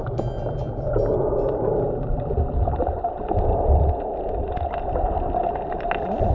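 Muffled underwater water noise picked up by a camera held below the surface while snorkeling: a steady low rumbling wash with a few faint clicks.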